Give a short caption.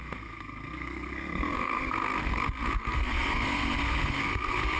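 Motocross bike engine heard from on board, revving up hard and dropping back over and over as the rider accelerates, shifts and backs off for corners.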